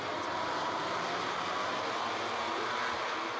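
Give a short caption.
Pack of MotoGP racing bikes, 1000 cc four-stroke prototypes, running at high revs as the whole field goes through the turns together, many engines overlapping into one dense drone whose pitch rises as they accelerate.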